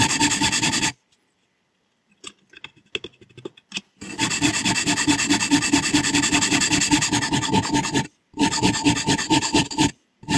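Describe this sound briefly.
Diamond sharpening stone in a guided sharpening system, stroked rapidly back and forth along a scissor blade's edge, a steady rasping scrape of stone on steel.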